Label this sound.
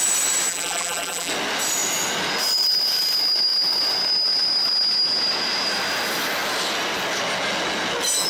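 train wheels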